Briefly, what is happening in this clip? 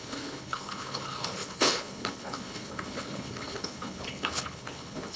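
Close-miked biting and chewing of a white-chocolate-coated Maxibon ice cream sandwich dipped in custard. Wet mouth sounds.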